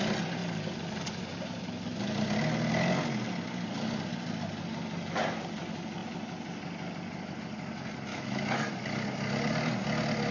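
Forklift engine running under load, rising in speed a few times as it works the lift of an overloaded forklift, with a couple of short knocks.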